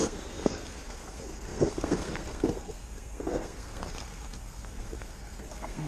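A small hooked fish splashing at the water's surface as it is pulled to the bank by hand, a few short, irregular splashes, the loudest right at the start.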